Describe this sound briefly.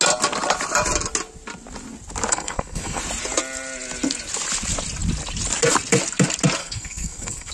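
Scattered sharp knocks and clatter.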